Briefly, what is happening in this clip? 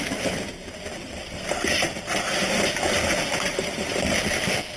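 Rummaging through garbage in a dumpster: plastic trash bags rustling and crinkling while boxes and discarded items are shifted and knock together, with a few sharper clunks and clinks.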